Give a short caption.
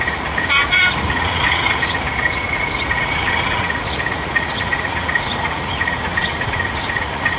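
Distant sound-fitted model of a Class 37 English Electric diesel locomotive running, its engine sound faint and steady.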